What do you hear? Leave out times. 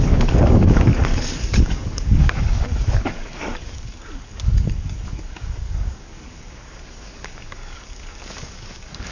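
Mountain bike riding down a rough dirt trail: tyre noise, rattles and knocks from the bike, and wind buffeting the helmet-mounted microphone.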